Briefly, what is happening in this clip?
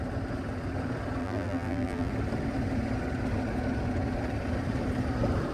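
Golf cart running steadily as it drives, with an even low hum and rumble.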